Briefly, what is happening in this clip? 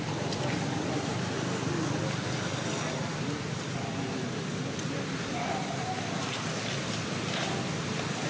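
Steady low background rumble with faint, indistinct voices and a few small clicks.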